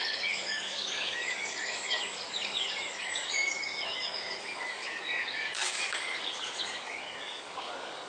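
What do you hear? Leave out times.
Small birds chirping and singing all through.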